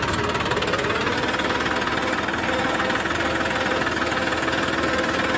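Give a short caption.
New Holland tractor's diesel engine running steadily, heard close from the driver's seat as the tractor drives.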